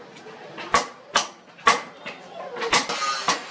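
Hand hammer striking a red-hot steel bar on an anvil: about seven sharp blows, spaced irregularly about half a second to a second apart.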